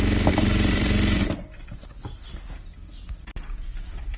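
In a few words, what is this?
sewing machine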